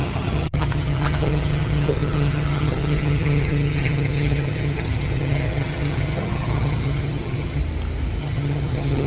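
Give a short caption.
A vehicle running steadily, with engine hum and road noise.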